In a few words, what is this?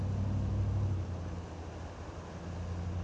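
engine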